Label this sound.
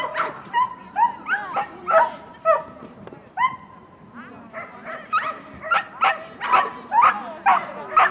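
dog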